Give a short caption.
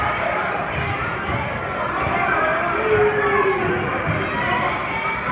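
Basketball dribbled on a hardwood gym floor during live play, a string of bounces echoing in the hall over steady talk and shouts from spectators and players.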